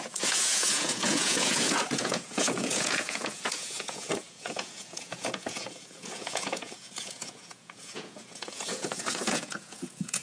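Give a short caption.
Handling noises on a desk: rustling, scraping and clattering of paper and small craft items, with sharp knocks.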